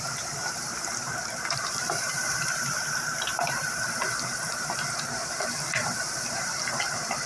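Cornmeal-breaded fish chunks deep-frying in a pot of hot oil: a faint, steady sizzle with scattered pops and crackles.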